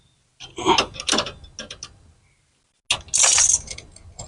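Metal clinks and jangles of a refrigerant flaring tool being loosened and taken off a copper pipe end, a few scattered clanks with the loudest jangle about three seconds in.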